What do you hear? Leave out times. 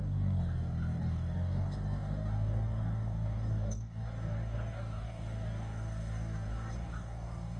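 Heavy earthmoving equipment's diesel engine running.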